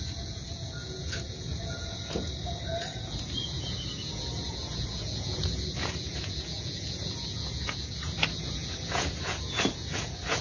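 Night insects chirring steadily and faintly in the background. Near the end, a quick, regular run of sharp clicks, about three or four a second.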